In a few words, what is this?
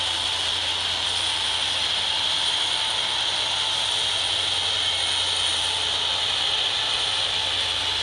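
freight train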